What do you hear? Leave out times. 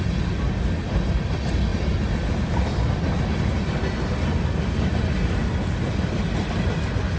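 Freight train cars rolling past at speed: a steady rumble of covered hoppers and tank cars, with wheels clattering over the rail joints.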